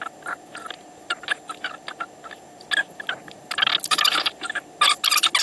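A Sharpie marker drawing on gridded paper: a quick series of short scratchy dashes, then longer, louder strokes from about four seconds in.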